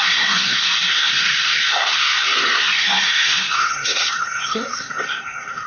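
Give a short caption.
Kitchen knife cutting through a block of paneer on an aluminium plate: faint soft scrapes and light taps of the blade on the metal over a steady background hiss.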